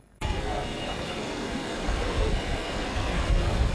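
Wastewater gushing from a pipe and splashing into a foamy drainage channel: a steady rushing noise with a deep rumble. It starts abruptly about half a second in.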